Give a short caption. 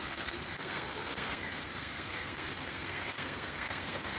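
A thin plastic bag rustling and crinkling, with sharp crackles, as a bottle of cooking oil is pulled out of it.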